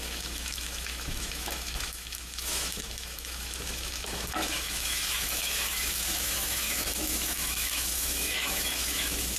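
Panko breadcrumbs sizzling in melted butter in a nonstick frying pan, stirred with a wooden spoon that scrapes across the pan as they toast. The sizzle grows louder about halfway through.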